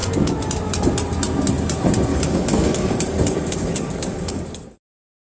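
Diesel locomotive rolling close by, its wheels making a run of sharp clicks on the rails over a low engine rumble. The sound cuts off abruptly about four and a half seconds in.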